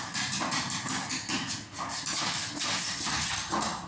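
A cocker spaniel's claws clicking and scrabbling on a hard marble floor as it jumps up and drops back down, a quick, irregular run of taps, several a second.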